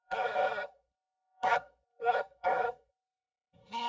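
A steam locomotive's chime whistle gives four short toots, several tones sounding together. Near the end a semi-truck's air horn starts a long, steady blast.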